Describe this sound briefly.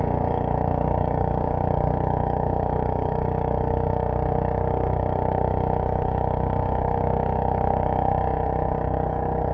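Royal Enfield Bullet 500's air-cooled single-cylinder engine running steadily at cruising speed, its exhaust note coming through a Punjab Long Bottle silencer, heard from the rider's seat.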